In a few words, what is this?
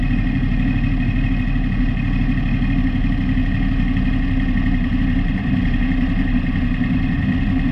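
motorcycle engine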